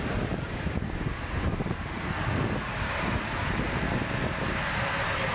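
Wind buffeting the microphone, an irregular low rumble over a steady rushing noise.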